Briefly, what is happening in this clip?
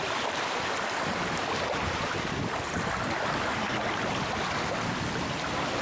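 Small waves lapping and breaking on a sandy river shore, with wind, as a steady rushing wash with small irregular swells.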